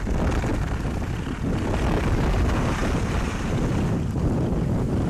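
Wind buffeting the microphone of a camera carried down a ski slope: a loud, steady rushing rumble, heaviest in the low end, that swells about one and a half seconds in.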